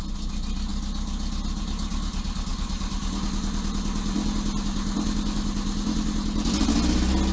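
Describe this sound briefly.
Honda Civic's four-cylinder engine heard at the tailpipe, idling steadily and revved several times.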